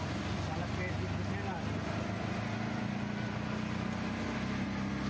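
An auto-rickshaw's small engine runs steadily while the vehicle is moving, heard from inside the open cab, with a continuous hiss of road noise.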